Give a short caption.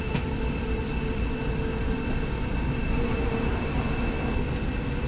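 Passenger train running along the track, heard from inside the carriage.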